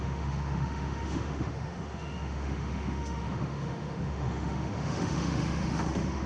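Diesel engines of loaded tipper dump trucks idling in a line, a steady low running sound, with a hiss that rises about five seconds in.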